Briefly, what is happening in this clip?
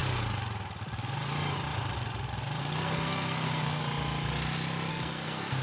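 Motorcycle engine running, its pitch rising and falling with the throttle.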